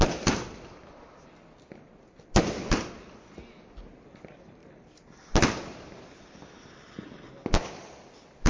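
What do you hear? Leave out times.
Aerial sky-shot fireworks from a multi-shot cake bursting overhead.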